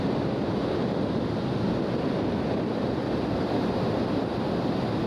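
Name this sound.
zipline trolley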